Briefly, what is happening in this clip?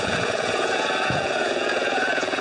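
Steady, fast-pulsing motor drone from the vehicles that accompany the riders on the climb, picked up by the broadcast sound.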